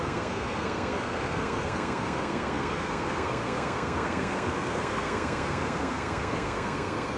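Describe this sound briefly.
Steady wash of small sea waves breaking and running up a sandy beach.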